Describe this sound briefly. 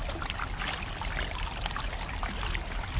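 Double-bladed kayak paddle dipping into calm water, with faint splashes and water trickling off the blades.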